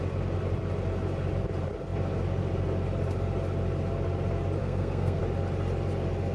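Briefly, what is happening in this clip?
A small vehicle's engine running steadily while driving, with a whine that drifts gently up and down in pitch.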